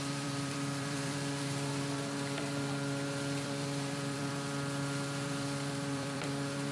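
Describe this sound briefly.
Steaks sizzling on a flame grill under a steady motor hum, likely a kitchen fan or blower, with a few light clicks from tongs or a basting brush.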